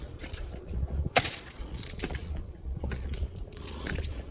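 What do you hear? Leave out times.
Footsteps crunching on gritty stone steps and paving strewn with dry leaves and small stones: irregular short crunches and clicks, a few of them sharper.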